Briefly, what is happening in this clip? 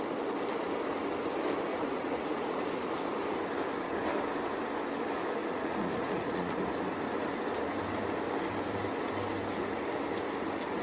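Eggplant curry simmering steadily in a pan on an induction hob.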